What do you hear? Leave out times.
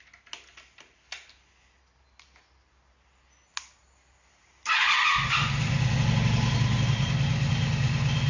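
Honda VF700 Magna's V4 engine cold-started: after a few light clicks.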